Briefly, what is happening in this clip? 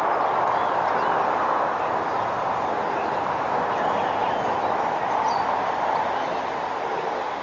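Outdoor ambience: an even rushing noise that swells and fades slowly.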